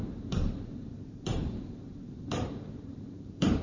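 Speed switch of an unplugged Patton high-velocity fan clicked through its settings: four sharp clicks about a second apart, with the motor silent.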